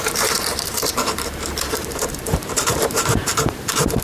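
Hands working over a sculpture model, fingers scraping and tapping its surface: an uneven run of small scratches and light clicks, with a few firmer taps in the second half.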